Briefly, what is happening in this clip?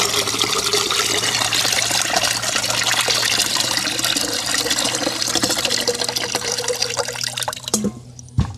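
Water running in a steady stream.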